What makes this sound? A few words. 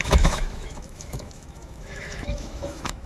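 bird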